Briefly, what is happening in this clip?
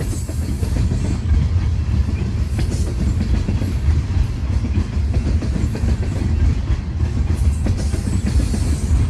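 Loaded coal hopper cars rolling past, their steel wheels clattering and rumbling steadily over the rails.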